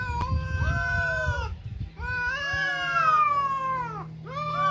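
Two cats, a Siamese and a black cat, caterwauling at each other in a fight standoff: three long, wavering yowls in a row, the two voices overlapping at times, with short breaks about two seconds in and near the end.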